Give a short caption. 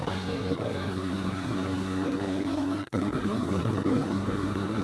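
RPS Condor Grom-clone mini bike's small single-cylinder four-stroke engine running at a steady cruising speed, with wind noise on the microphone.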